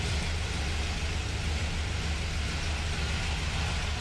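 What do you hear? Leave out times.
A 1971 Dodge Demon's 318 V8 idling steadily, warming up after its first start in a year.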